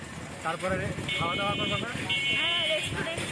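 Two short, high, steady vehicle-horn beeps about a second apart, heard over people talking and street noise.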